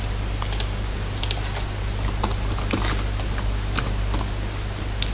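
Typing on a computer keyboard: scattered, unhurried keystrokes over a steady low hum.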